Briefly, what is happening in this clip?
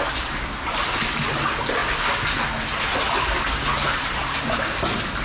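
Footsteps wading through shallow running water in a corrugated-iron culvert, with irregular splashes over a steady rush of water.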